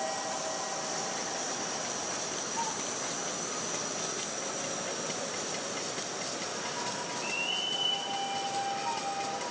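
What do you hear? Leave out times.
Large-scale live steam model locomotive running on track: a steady hiss of steam, with thin squealing tones that come and go.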